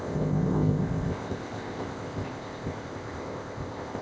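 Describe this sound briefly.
Class 377 Electrostar electric multiple unit running past close by, its wheels clicking over the rail joints in a steady series of beats.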